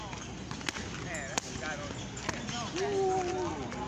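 Voices calling out, with a long drawn-out call near the end as the loudest sound, and three sharp knocks spread across the first half.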